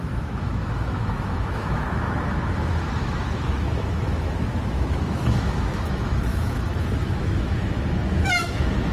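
Steady city traffic rumble from a nearby road, with a brief knock about five and a half seconds in and a short, quickly falling high chirp near the end.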